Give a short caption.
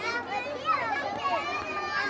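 A group of young children talking and calling out over one another in high voices, many voices at once.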